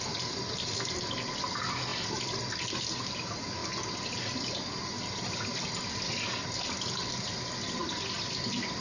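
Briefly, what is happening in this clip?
Tap running into a bathroom sink, with irregular splashes as a mud face mask is rinsed off by hand.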